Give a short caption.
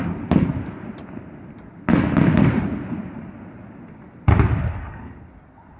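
Aerial firework shells bursting in quick succession.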